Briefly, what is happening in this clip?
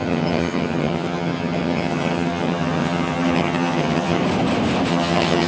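Double-stack container well cars of a CSX intermodal freight train rolling by.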